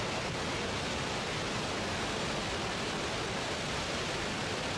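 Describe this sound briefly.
Water rushing out of a dam's spillway in huge jets: a loud, steady roar of falling and spraying water, with wind buffeting the microphone.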